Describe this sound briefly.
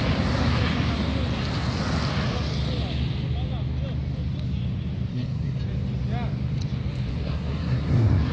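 Road traffic close by: car and light-van engines running.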